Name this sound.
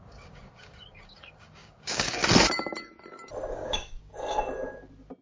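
glass breaking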